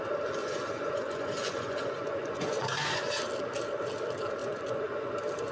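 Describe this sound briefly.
A steady droning hum runs throughout.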